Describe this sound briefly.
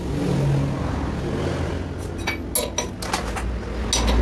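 Crankcase splitter's forcing screw being turned to press the crankshaft out of a Kawasaki Ninja RR two-stroke crankcase half.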